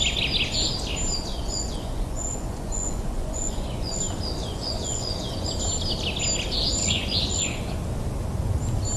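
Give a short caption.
Birds chirping: short high notes repeated in quick runs.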